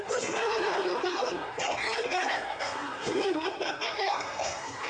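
Children laughing hard together, more than one voice at once, with rising and falling squeals and no pause.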